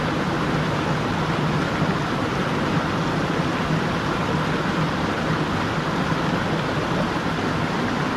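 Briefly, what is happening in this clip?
Mountain stream flowing, a steady even rush of water.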